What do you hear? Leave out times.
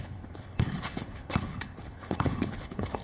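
A basketball being dribbled on a concrete court: runs of sharp bounces at an uneven pace, broken by short pauses.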